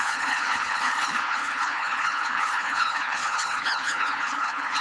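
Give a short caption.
A huge flock of greater white-fronted geese honking all at once as they lift off from their lake roost at dawn: a dense, continuous chorus of overlapping calls.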